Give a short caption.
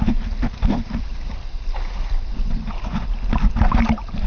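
Creek water splashing and sloshing against a waterproof camera housing held at the surface while a man swims, with many small knocks and slaps of water over a steady low rush.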